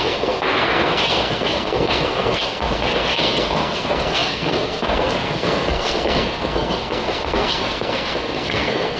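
A group's hands and feet thudding and scuffing on rubber gym flooring during a drill on all fours: a steady run of irregular knocks and taps, with one louder thump about half a second in.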